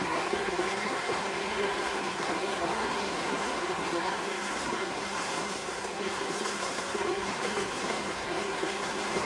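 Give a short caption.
Potter's wheel running with a steady hum made of several even tones.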